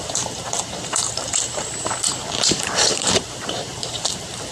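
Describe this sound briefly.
A person chewing and smacking soft fried porota bread dipped in chana masala, close to the microphone. It is a dense, irregular run of small sharp mouth clicks that goes on without a break.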